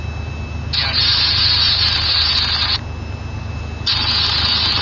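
Wind buffeting the microphone: a steady low rumble, with a hiss that cuts in and out abruptly, twice dropping away for about a second.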